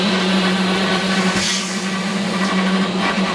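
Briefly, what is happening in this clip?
An electric router cutting a fin-box slot in a foam surfboard blank, running together with a shop vacuum whose hose is held at the cutter to suck up the foam dust.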